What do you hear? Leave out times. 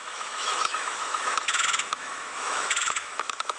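Budgerigars chattering: many quick rising and falling chirps and warbles at once.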